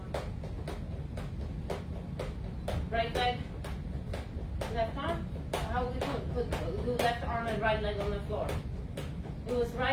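Steady, evenly spaced sharp taps, about three a second, with voices talking over them.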